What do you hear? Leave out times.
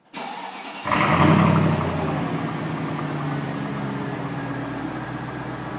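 Mercedes-Benz S55 AMG's supercharged V8 being started.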